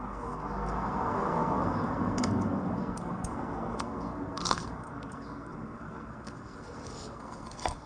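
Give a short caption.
Close-miked sounds of a leaf wrap of raw mudskipper sashimi being eaten.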